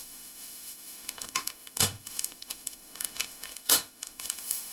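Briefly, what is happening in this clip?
LEGO 1×4 and 1×6 plates being handled and pressed together.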